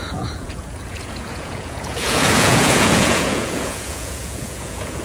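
Small sea waves breaking and washing up a shallow sandy shore, one wave swelling up about two seconds in and fading away a second or so later.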